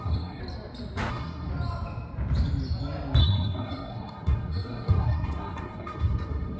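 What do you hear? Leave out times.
Basketball game sounds in a gym hall: the ball bouncing on the hardwood floor and players' and coaches' voices.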